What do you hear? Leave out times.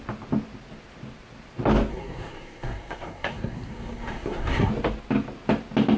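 Alpha Wave GXR-EW plastic bidet seat being pushed and settled onto its mounting bracket plate, its lid lifted and lowered: scattered plastic knocks and rubbing.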